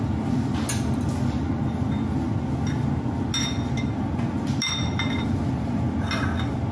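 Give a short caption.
Scattered metallic clicks and clinks of a metal spatula and utensils against a steel teppanyaki griddle and bowls, a couple of them ringing briefly.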